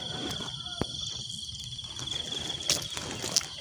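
Insect trilling steadily at a high pitch in a fast, even pulse, with a sharp click about a second in and a couple of light knocks near the end.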